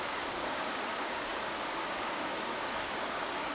五峰旗瀑布, Jiaoxi Township, Yilan County - Waterfalls and Stream
Waterfalls and rivers
Zoom H2n MS+ XY
Jiaoxi Township, Yilan County, Taiwan, 7 December, ~11:00